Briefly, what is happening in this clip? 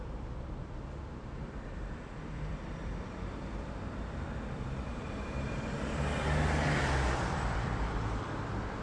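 City street traffic noise.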